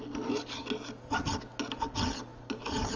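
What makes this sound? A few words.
file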